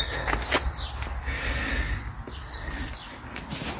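Small songbirds chirping: a few short calls at the start and a run of high chirps near the end, over a faint low background rumble.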